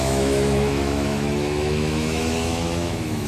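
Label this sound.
bus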